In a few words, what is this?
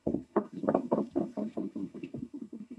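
knocking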